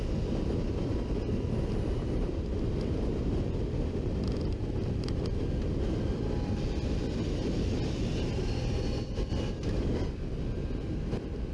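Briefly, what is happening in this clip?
A motorcycle riding at road speed: a steady, dense rush of wind and road noise on the bike-mounted camera, with the engine running beneath.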